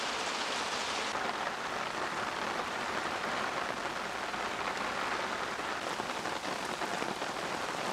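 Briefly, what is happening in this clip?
Heavy downpour falling steadily on the tent, a dense, even hiss.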